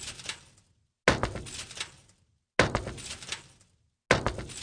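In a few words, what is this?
sound effect loop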